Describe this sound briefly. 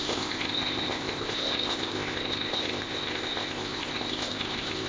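Vehicle engine running.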